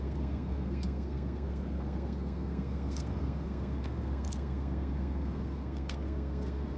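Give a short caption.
Steady low drone of an airliner cabin in flight, with scattered light clicks of a 3x3 Rubik's cube being turned.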